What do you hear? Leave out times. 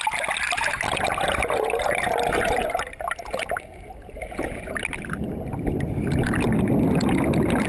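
River water rushing and gurgling, heard muffled through a GoPro's waterproof housing held underwater, with knocks and clunks as the housing moves about.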